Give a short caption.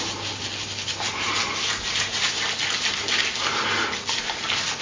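Fingers scrubbing foaming cleanser through a wet, bristly beard: a rapid, scratchy rubbing of hand against stubble and lather.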